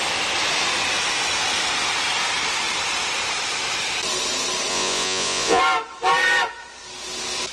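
Baldwin-built steam cog locomotive No. 4 of the Manitou and Pikes Peak Railway venting steam with a loud, steady hiss, then giving two short toots of its steam whistle about five and a half seconds in, each bending up and then down in pitch.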